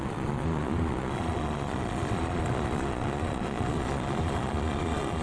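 Steady hum and rumble of a metronom electric locomotive with its double-deck coaches. A faint, steady high whine joins about one and a half seconds in.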